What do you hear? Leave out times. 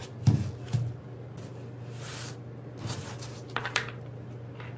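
Clear plastic packaging bag crinkling and rustling as it is opened and a velcro sanding pad pulled out.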